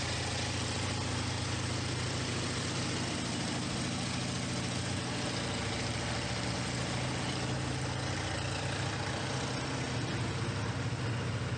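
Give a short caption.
An M3 Grant medium tank's Continental R-975 nine-cylinder radial engine running steadily near idle as the tank drives slowly.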